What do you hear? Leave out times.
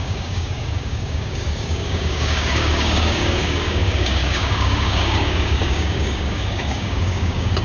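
Street traffic: vehicles running past with a steady low rumble and a changing hiss.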